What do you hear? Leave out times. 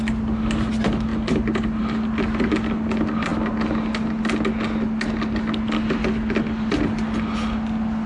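Scattered small clicks and taps of a hand tool working a thread-locked screw into a small collar on a model airplane's tail, over a steady low hum.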